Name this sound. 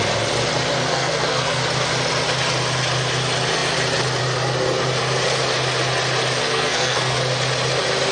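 lawn mower engine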